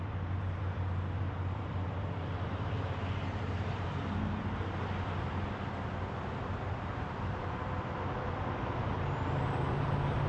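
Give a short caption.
Continuous road traffic noise with the low engine drone of heavy vehicles.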